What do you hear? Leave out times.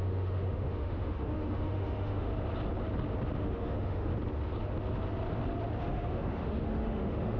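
Car engine and road noise heard while driving, the engine note rising and falling several times as the speed changes.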